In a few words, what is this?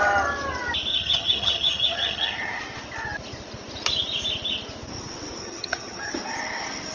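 rooster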